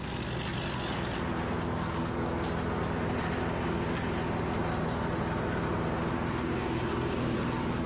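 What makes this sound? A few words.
engine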